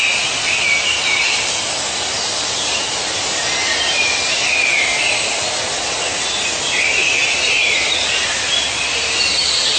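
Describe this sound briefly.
Birds calling over a steady background hiss.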